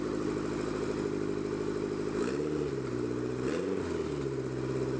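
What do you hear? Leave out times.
Honda Civic's B16 four-cylinder engine, newly fitted with four small turbochargers, idling steadily.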